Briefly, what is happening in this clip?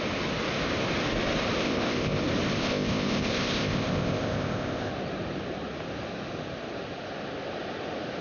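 Ocean surf washing against a rocky shore, a steady rushing that swells and fades.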